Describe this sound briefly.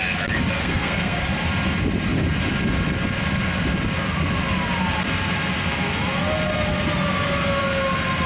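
Emergency vehicle sirens wailing and winding up and down.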